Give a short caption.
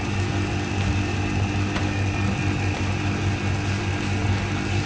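Van de Graaff generator running: the electric motor and belt give a steady hum, with a few faint ticks over it.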